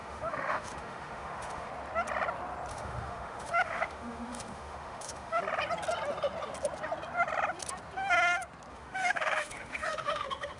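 Domestic turkey toms gobbling: about eight short, rattling gobbles a second or two apart, coming closer together and louder in the second half.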